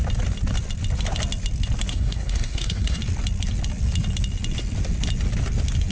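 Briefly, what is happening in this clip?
Mountain bike ridden over dirt singletrack: tyres crunching over dirt and dry leaves while the chain and bike parts rattle in quick irregular clicks over the bumps, over a steady low rumble of wind on the camera microphone.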